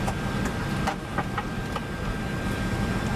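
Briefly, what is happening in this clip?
Steady cockpit noise of an Airbus A320-214 on the ground before engine start: the air conditioning and equipment ventilation running.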